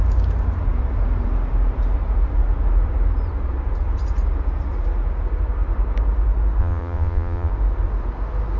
all the mornings of the ... - jan 27 2013 sun